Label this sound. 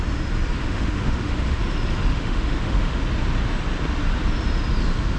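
outdoor ambience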